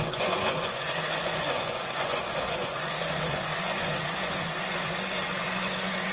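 Countertop blender running at speed, puréeing whole raw tomatoes, onion, dried chiles and garlic into a salsa. It is a steady motor whir with the churn of the contents, and the motor's pitch climbs slightly as it goes on.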